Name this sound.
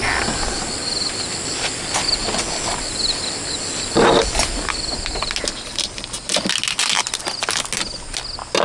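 crickets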